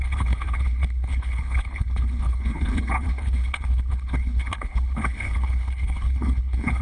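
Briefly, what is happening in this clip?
Steady wind buffeting on the microphone of a camera riding on a moving mountain bike, with many small rattles and knocks as the bike rolls over a rough dirt trail.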